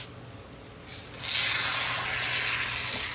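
Aerosol can of expanding injection foam spraying through its nozzle tube: a short hiss at the start, then a longer hiss of about two seconds.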